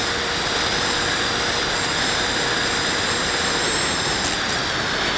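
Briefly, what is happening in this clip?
A radio-controlled model airplane's motor heard from a camera mounted on the plane in flight: a steady rush of wind on the microphone with a high motor whine whose pitch wavers.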